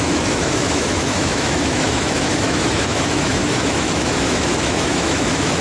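Steady rush of fast-flowing river floodwater churning and pouring across a flooded road.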